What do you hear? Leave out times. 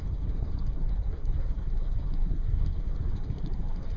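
Helicopter engine and rotor noise heard from inside the cabin, a loud, steady drone in flight.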